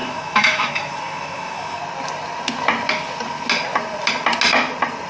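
Chopped onions sautéing in oil in a frying pan as they are stirred: scattered light clicks and ticks, more of them in the second half.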